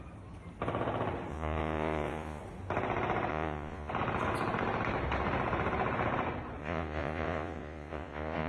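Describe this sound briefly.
Bursts of heavy-calibre automatic gunfire, about eight sustained bursts of rapid shots with short gaps between them.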